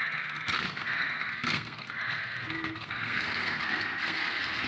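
Toy car running with a steady whirring noise, with two knocks about one and two seconds in.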